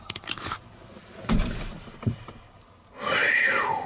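Handling noise of a camera being set up inside a truck cab: a few sharp clicks, then a knock with a dull thud about one and a half seconds in and another small click. Near the end comes a short hissing rush that swells and fades.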